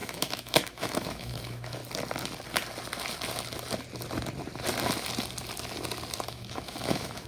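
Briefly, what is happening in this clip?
A plastic USPS mailer bag crinkling and crackling as it is handled.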